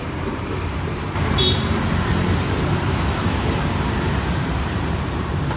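Steady road-traffic rumble from the street beside the stall, with a brief high-pitched tone about one and a half seconds in. Near the end come a couple of light metallic clicks as a fork knocks against the aluminium steaming pot.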